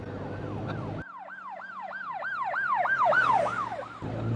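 Steady car road and engine noise, then a police siren sweeping rapidly up and down, about three sweeps a second, for roughly three seconds. While the siren sounds the road noise drops out abruptly, and it returns abruptly when the siren stops.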